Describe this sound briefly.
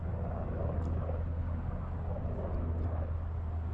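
A steady low drone, with soft footsteps and rustling as someone walks over grass and sand on a dirt track.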